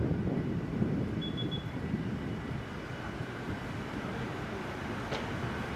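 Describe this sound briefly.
Daewoo BS106 Royal City city bus's diesel engine running at idle.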